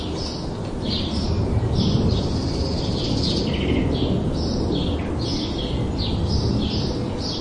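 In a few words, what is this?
bird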